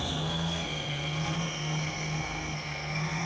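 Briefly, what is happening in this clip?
A rat-rod truck's engine held at high revs during a burnout.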